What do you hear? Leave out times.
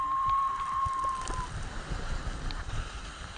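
Rushing water and wind noise on a camera riding down a water slide on an inflatable tube, with scattered knocks and splashes.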